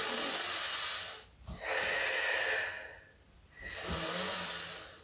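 A woman's heavy breathing from exertion: three long, loud breaths about two seconds apart, paced with the reps of a hover plank exercise.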